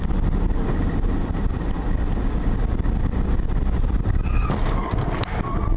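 Car on the move: a steady, loud low rumble of road and engine noise, with a few sharp clicks in the last two seconds.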